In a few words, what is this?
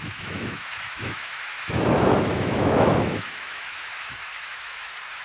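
audience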